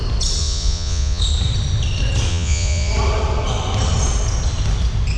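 Basketball shoes squeaking on a sports-hall floor as players run and cut: a string of short high squeals at changing pitches, over a steady low rumble.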